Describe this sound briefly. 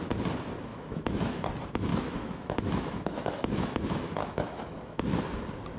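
Fireworks going off in a near-continuous barrage of bangs and pops, many overlapping.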